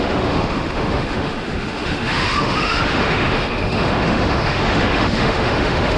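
Heavy wind buffeting on the microphone of an onboard camera riding a Stark VARG electric motocross bike, with the faint whine of its electric motor rising in pitch a few times as the throttle is worked.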